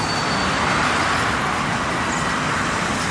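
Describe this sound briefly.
Long freight train rolling past over a railway bridge: a steady rumble and clatter of wagons.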